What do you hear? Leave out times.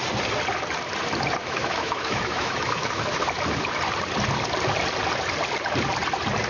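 Shallow stream running steadily over rocks, a continuous trickling rush of water.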